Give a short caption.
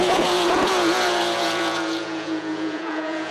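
Race car engine at high revs.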